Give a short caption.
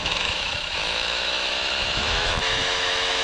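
Electric rotary hammer drill boring into a plastered masonry wall to make the hole for an anchor bolt.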